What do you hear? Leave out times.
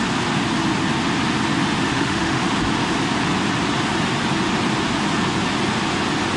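Risense CF-370 rollover car wash machine running, its rotating brushes working over a car, making a steady whirring hiss.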